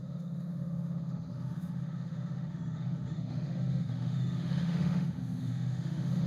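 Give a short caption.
GM ZZ454 big-block V8 in a 1950 Chevy 3100 pickup, its exhaust rumbling deep and steady as the truck rolls in at low speed.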